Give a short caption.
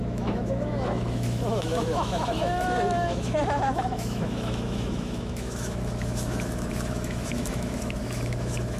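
Fishing boat's engine running with a steady low hum, with voices heard faintly over it at times.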